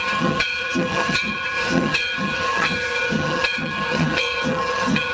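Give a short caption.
Hammond Lumber Company No. 17 steam tank locomotive under way: rhythmic exhaust chuffs over a steady steam hiss with a constant ringing tone.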